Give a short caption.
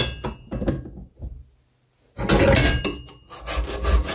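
Hand file deburring the sharp edges of a small milled metal peep-sight part.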